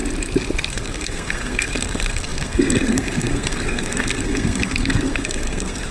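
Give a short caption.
Underwater reef ambience heard through an underwater camera: water moving against the housing in irregular low swells, with many small scattered clicks throughout.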